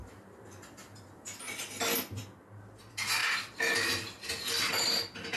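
Hard household objects clattering as they are handled, in about five short bursts starting about a second in.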